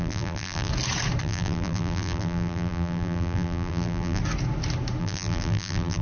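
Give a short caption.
Gloved hands opening trading-card packs and handling the cards: irregular crinkling and rustling of pack wrappers, with short clicks and slides of cards, over a steady low hum.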